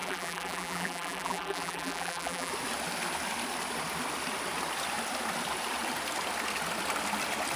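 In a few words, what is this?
stream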